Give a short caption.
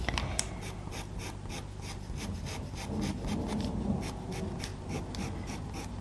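Faber-Castell Pitt pastel pencil scratching softly on Pastelmat paper in many quick, short strokes as fur is laid in.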